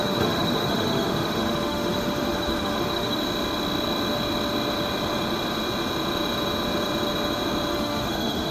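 Electric locomotive standing at the platform with its train, running a steady hum and whir with a thin high whine on top.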